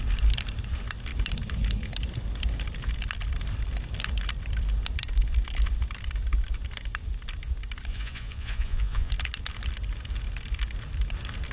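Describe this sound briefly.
Bicycle riding with the microphone exposed: a steady low rumble of wind on the microphone, with frequent sharp crackling ticks scattered over it.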